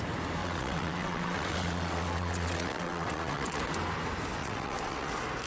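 A motor vehicle's engine hums steadily, growing louder for a couple of seconds and then easing off, with a few faint ticks of paper being handled.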